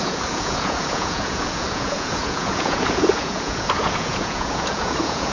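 Creek water running over rocks: a steady rushing, with a couple of faint ticks in the second half.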